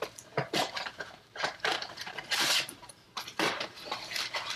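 Trading-card box and packs being handled and opened: a few sharp taps and clicks, the loudest a little before three and a half seconds in, with short rustles of cardboard and wrapper.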